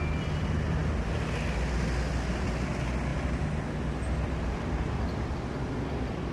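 Articulated electric street tram moving slowly along its track, a steady low hum with street traffic noise around it.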